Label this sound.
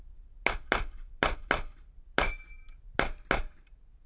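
pistol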